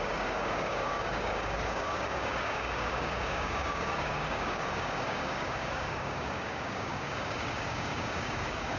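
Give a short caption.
Steady city street traffic with a Hong Kong tram running on its street rails.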